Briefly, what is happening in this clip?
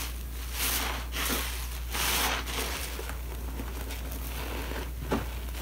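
Soapy sponges squeezed and kneaded by hand in a bowl of thick detergent foam, with wet, squishing foam sounds.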